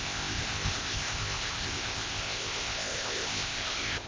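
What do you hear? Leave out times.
Water rushing down the stepped stone cascade of an ornamental fountain.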